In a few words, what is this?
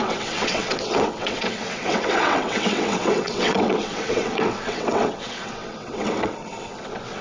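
sewer camera cable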